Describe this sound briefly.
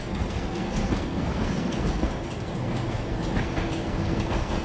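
Tatra T4D tram with its B4D trailer running along the track: a steady rolling rumble of wheels on rail, with frequent short clicks over rail joints and a steady hum held throughout.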